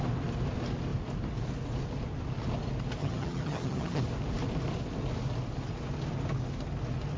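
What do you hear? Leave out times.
Steady rumble of a vehicle driving on a gravel road, heard from inside the cab: engine and tyre drone with a constant crackle of loose gravel under the tyres.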